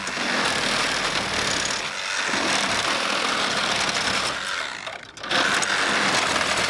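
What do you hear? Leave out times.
Cordless reciprocating saw cutting through the copper refrigerant lines that run to an AC compressor.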